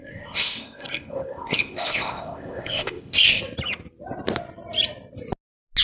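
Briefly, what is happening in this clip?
Budgerigars chirping on and off in short, fairly quiet bursts.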